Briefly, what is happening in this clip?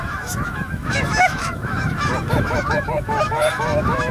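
A large flock of geese honking, many calls overlapping in a steady din.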